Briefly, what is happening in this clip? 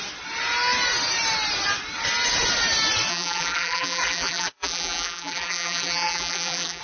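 Dremel rotary tool grinding inside a PVC pipe connector, smoothing down the inner lip. Its motor whine dips and recovers in pitch again and again as the bit is pressed into the plastic, over a steady hiss of grinding.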